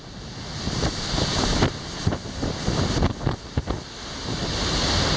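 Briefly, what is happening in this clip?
Typhoon-force wind with driving rain: a loud, steady rushing roar.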